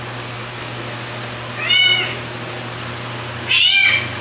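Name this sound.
cat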